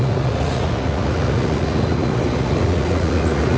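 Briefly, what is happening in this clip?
Diesel locomotives hauling a double-stack intermodal train approach and pass close by, their engines droning low and growing steadily louder.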